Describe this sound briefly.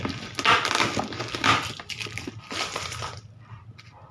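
Black plastic parcel wrapping and clear packing tape crinkling and tearing as the package is cut and pulled open.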